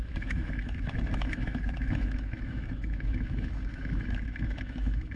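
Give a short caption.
Mountain bike rolling over a dirt forest trail, heard from a handlebar-mounted camera: a steady rumble of tyres and wind buffeting the microphone, broken by frequent short rattles and knocks as the bike goes over bumps.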